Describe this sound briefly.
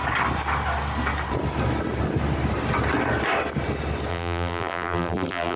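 Hitachi hydraulic excavator's diesel engine running steadily under working load, with irregular knocks, cracks and scrapes as the bucket digs through soil and fallen oil palm debris.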